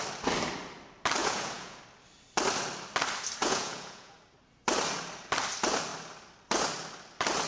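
Gunfire on a shooting range: about a dozen sharp shots at irregular intervals, some only half a second apart. Each shot trails off in an echo lasting about a second.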